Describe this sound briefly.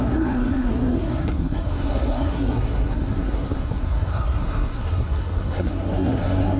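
BMW R1150GS air/oil-cooled boxer twin running under way.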